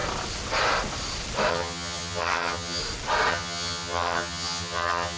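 A person blowing up a large latex balloon by mouth: short, breathy puffs, about one a second, as each breath is drawn and pushed into the balloon.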